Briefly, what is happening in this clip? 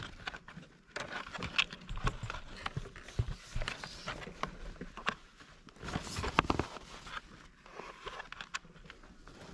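Plastic baby walker frame being assembled by hand: irregular clicks, taps and scrapes of hard plastic and small metal bolts and wing nuts being fitted and tightened.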